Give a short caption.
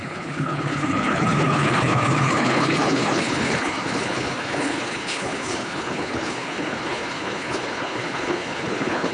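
Diesel locomotive hauling a container freight train passes at speed.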